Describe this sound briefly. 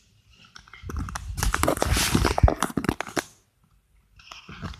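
Blanket and bedding rustling, rubbing right against the phone's microphone, in three bursts of rustling full of small crackles.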